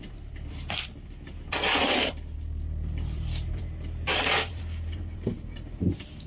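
Hand concrete work: metal pans and shovels scraping through wet concrete in two strokes of about half a second each, then four sharp metal clanks, over a low machine hum that fades about five and a half seconds in.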